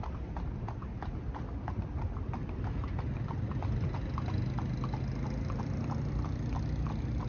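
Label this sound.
horse hooves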